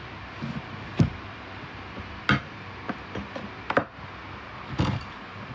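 Eating sounds at a meal: a scattering of sharp clicks and knocks at irregular spacing, the loudest about a second in, two and a half seconds in and four seconds in.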